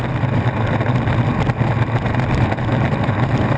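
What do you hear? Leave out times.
Racing boat's engine heard from on board at full throttle.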